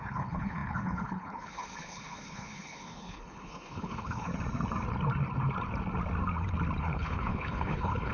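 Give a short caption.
Scuba regulator breathing heard underwater.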